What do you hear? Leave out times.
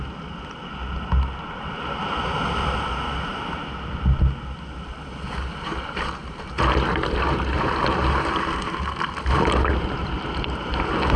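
Sea water sloshing and splashing in irregular surges.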